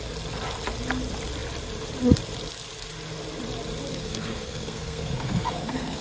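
Tomato-and-onion masala sizzling steadily in an aluminium pot over a wood fire, with one sharp knock a little over two seconds in.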